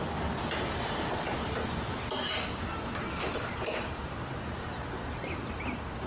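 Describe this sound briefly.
Allen wrench tightening screws on a bedslide rail bracket.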